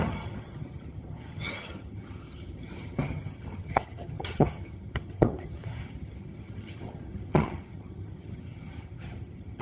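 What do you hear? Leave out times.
Irregular knocks and thumps from a pumpkin and carving tools being handled, with a few short scrapes between.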